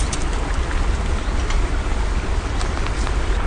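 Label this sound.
stream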